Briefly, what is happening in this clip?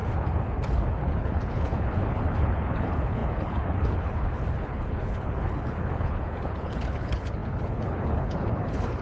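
Volcanic eruption: a steady, deep rumbling roar of lava churning and bursting in the crater.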